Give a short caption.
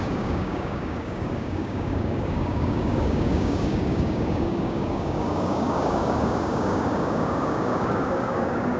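Sea surf washing onto a sandy beach, with wind.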